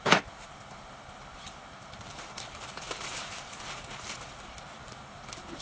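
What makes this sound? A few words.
wrapping paper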